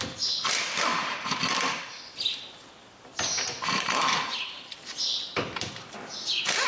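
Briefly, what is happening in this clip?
A steel underbody crossmember on a Peugeot 407 being worked loose and pulled out from under the car: a string of metallic clanks and knocks, some of them ringing briefly.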